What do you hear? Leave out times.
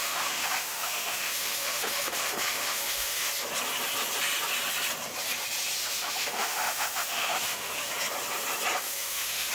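Handheld electric air blower running, a steady rush of air with a motor whine, blowing dust out of an open receiver's chassis.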